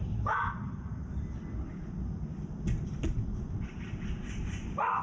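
A dog barking: one bark about half a second in and two quick barks near the end, over a steady low rumble. Two sharp taps come in between.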